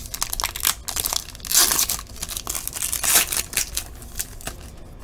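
Panini Court Kings trading-card pack's foil wrapper being torn open and crinkled by hand: a run of crackling rips, loudest about two seconds in and again past the three-second mark, dying away near the end.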